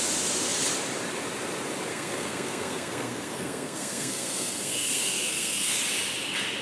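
Toilet paper production line machinery running: a steady mechanical din with bursts of hiss, and a steady high whine joining about four and a half seconds in.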